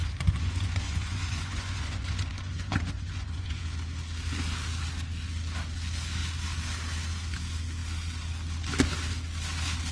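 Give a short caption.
Sponges loaded with cleaning paste and yellow dish soap being squeezed and worked by hand: a continuous wet hiss of squeezing foam that swells and eases in waves, with a few sharp clicks.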